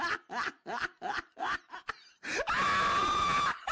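A person laughing in quick repeated bursts, about four a second, then breaking into one loud, long, high-pitched scream of a little over a second near the end.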